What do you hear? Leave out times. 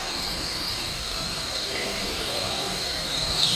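Small toy quadcopter's motors and propellers whining in flight, the pitch wavering up and down as the throttle changes.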